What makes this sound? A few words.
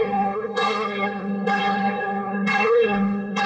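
church bell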